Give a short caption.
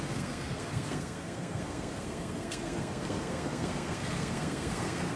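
Diesel locomotive horn: a short blast.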